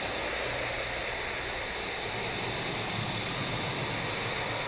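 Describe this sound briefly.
Steady rush of automatic car-wash water spray beating on the car's windscreen and body, heard from inside the car.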